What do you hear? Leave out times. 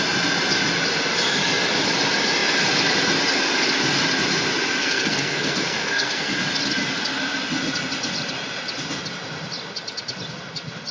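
Passenger train of coaches passing close by on steel rails. Sharp clicks come as it approaches.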